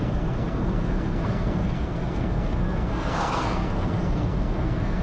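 Steady low rumble of road and engine noise inside a moving Daewoo Matiz, with a short rushing sound about three seconds in.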